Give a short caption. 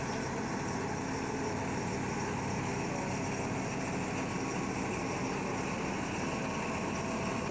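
Small DR class 102 diesel shunting locomotive running as it pushes a coupled electric locomotive, its engine drone growing steadily louder as it draws near.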